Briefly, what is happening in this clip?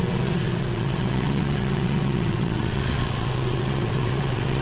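Toro zero-turn ride-on mower running steadily at working speed while its deck blades cut grass.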